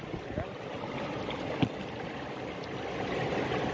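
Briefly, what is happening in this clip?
Stream water rushing steadily over rocks.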